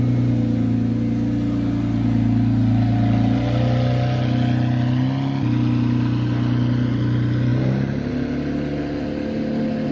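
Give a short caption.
Bugatti EB110 GT's quad-turbocharged 3.5-litre V12 running at a steady idle through its exhaust, with small dips and shifts in pitch.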